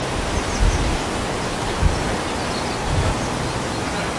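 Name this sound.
ambient noise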